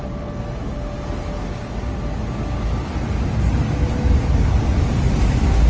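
Ferry Freshwater's propellers churning the water beside the wharf with a low, noisy rumble that grows louder over the second half.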